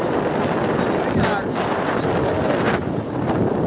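Rough wind noise buffeting a phone's microphone, mixed with indistinct voices of people calling out at the roadside.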